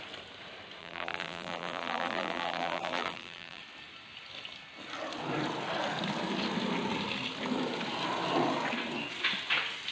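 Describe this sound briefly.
Water spraying from a hose onto a car's body, glass and wheel, rinsing it with plain water.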